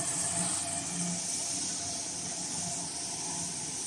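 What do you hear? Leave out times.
Food-processing machinery on a tomato sauce line running steadily: a mechanical hum under a constant high hiss.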